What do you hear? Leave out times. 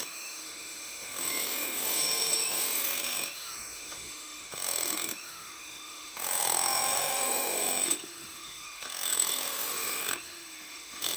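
Corded electric demolition hammer running continuously, with repeated loud stretches of chiseling as the bit breaks into concrete block.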